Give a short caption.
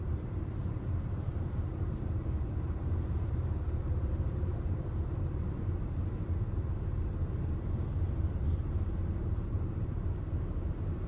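Car cruising at highway speed: a steady, low rumble of road, tyre and engine noise.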